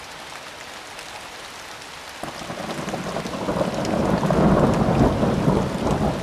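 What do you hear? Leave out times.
Thunderstorm: steady rain hiss.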